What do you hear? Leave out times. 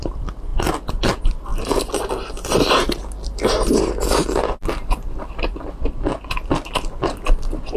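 Close-miked mouth sounds of a person biting and chewing braised intestines.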